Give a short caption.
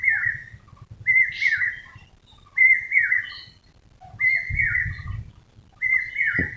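A bird calling faintly in the background.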